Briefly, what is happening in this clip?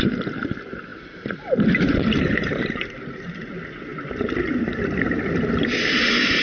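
A scuba diver breathing through an open-circuit regulator, heard underwater. Each inhalation is a hiss and each exhalation a bubbling gurgle.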